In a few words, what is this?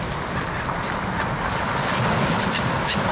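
gull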